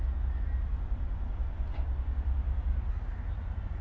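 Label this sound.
rumble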